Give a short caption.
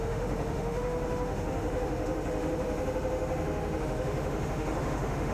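Small wooden boat's engine running steadily under way.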